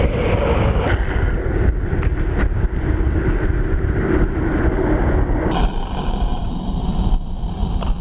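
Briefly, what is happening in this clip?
Longboard wheels rolling on asphalt at downhill speed, with wind buffeting the microphone: a steady, loud rushing noise.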